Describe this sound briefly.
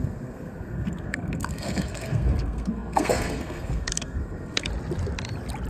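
Water splashing at the boat's side as an Australian salmon, held by the tail in the water, kicks and swims off, with several separate splashes over a low rumble.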